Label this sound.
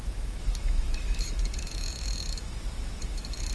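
fishing reel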